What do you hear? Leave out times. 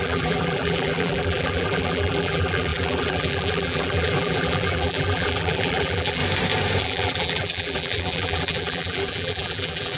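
Okonomiyaki of cabbage and pork belly frying over low heat in a large iron pan.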